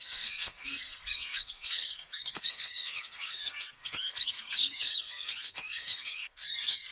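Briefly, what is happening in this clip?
Bird-lure recording of sunbirds calling: a dense, unbroken stream of rapid high-pitched chirps and trills.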